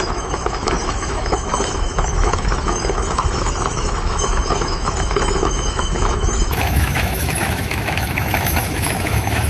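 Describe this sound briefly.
Hooves of a team of Clydesdale draft horses clip-clopping at a walk, many hoofbeats overlapping in a continuous clatter as they pull a wagon.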